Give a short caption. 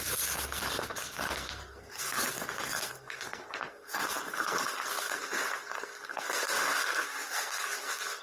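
A large white wrapper crinkling and rustling as it is handled close up, in irregular bursts.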